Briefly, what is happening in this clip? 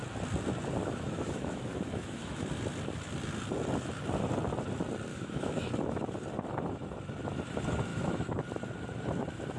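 Motorcycle engine running while the bike rides along, heard from the rider's seat, with wind buffeting the microphone.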